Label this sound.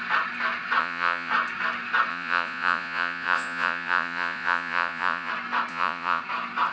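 model train sound decoder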